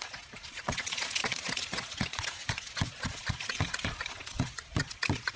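Dry grass and leaves crackling and rustling: a rapid, irregular string of sharp crackles.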